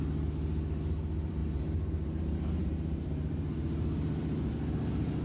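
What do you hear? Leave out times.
Pontiac Trans Am's carburetted V8 engine idling steadily.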